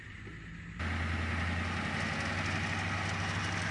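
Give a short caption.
Midi school bus engine running as the bus drives slowly across a grassy field: a steady low engine note that jumps abruptly in level and pitch a few times.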